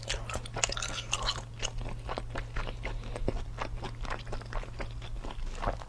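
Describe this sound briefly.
Close-miked eating of snails in chili oil: wet chewing and biting, with many short sharp clicks and smacks throughout as the meat is pulled from the shells and chewed.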